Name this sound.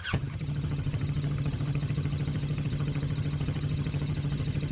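motorcycle exhaust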